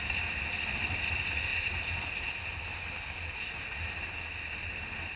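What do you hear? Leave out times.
Motorcycle riding along at steady speed, heard from an onboard camera: a steady rush of wind over the microphone with a low rumble from the bike beneath it.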